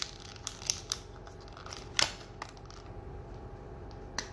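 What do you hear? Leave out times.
Small toy packaging being handled and opened by hand: irregular crinkling and sharp clicks of plastic and cardboard.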